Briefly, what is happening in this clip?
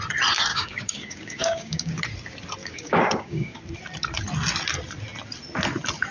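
Raccoons rummaging through mixed nuts on a metal tray, with irregular clicking and rattling of the nuts and chewing.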